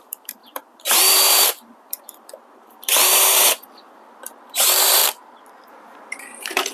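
Cordless drill driving the handlebar stem clamp bolts on a bicycle in three short bursts about two seconds apart, its motor whining up to speed each time; the bolts are only snugged with the drill, not fully tightened. A few light clicks near the end.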